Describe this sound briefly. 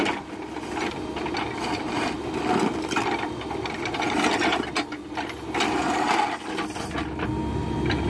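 Backhoe's diesel engine running steadily, with repeated clanks, knocks and scrapes of its steel attachment against the rail, wooden ties and ballast stone.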